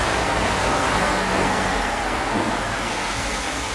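Steady, even hiss of room tone with no distinct events.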